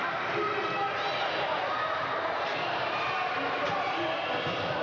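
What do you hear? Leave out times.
A basketball bouncing on a hardwood gym floor as it is dribbled, with steady chatter and calling from many spectators throughout.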